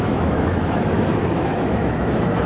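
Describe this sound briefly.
Kiddie amusement train ride running on its track: a loud, steady rumble with a noisy haze over it.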